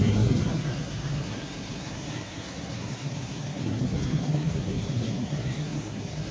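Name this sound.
thunderstorm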